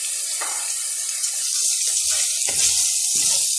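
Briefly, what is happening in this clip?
Chopped onions sizzling in hot oil in a wok, a steady hiss.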